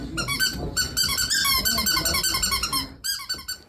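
A squeaky dog toy squeezed over and over in quick succession during play with a Boston terrier, giving a fast run of short, high-pitched squeaks.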